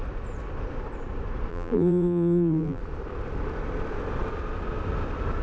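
Riding noise on a moving motor scooter: steady wind buffeting and road rumble, with a short tone that drops in pitch about one and a half seconds in.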